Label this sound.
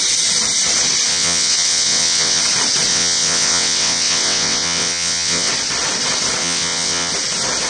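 blowtorch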